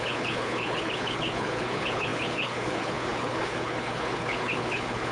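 A baby chicken (chick) peeping faintly, with short high peeps in runs of three to five and pauses between.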